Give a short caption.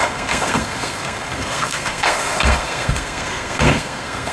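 Handling noise at a desk.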